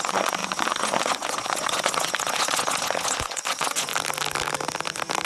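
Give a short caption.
Bubble wrap being torn up by the rotating cutters of a twin-shaft shredder: a dense, continuous crackle of bubbles bursting.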